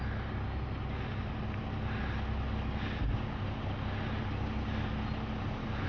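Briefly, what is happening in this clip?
Mack LE rear loader garbage truck's diesel engine running steadily while recycling is emptied into its McNeilus hopper.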